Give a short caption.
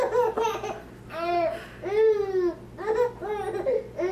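Baby laughing in a string of short, high-pitched bursts.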